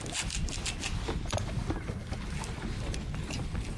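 Wind rumbling on the microphone over water lapping at a fishing boat, with several short sharp clicks and knocks.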